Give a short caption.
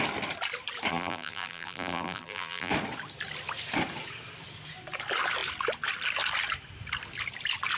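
Water splashed by hand onto a waterproof kite's sail and bamboo frame, in irregular splashes and patters.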